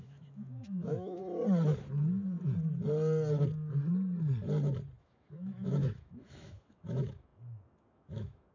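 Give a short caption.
Lion roaring: several long, loud roars that rise and fall in pitch.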